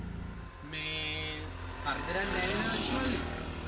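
Auto-rickshaw engine running steadily inside the cabin while driving. A short held tone sounds about a second in, and a voice follows around the middle.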